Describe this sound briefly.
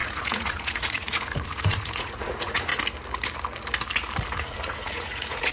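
Eggs frying in foaming butter in a carbon steel pan.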